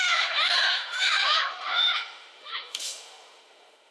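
High-pitched shouts from spectators, a string of short calls rising and falling in pitch, for about the first two seconds. About three seconds in there is a sharp slap, then things go quieter.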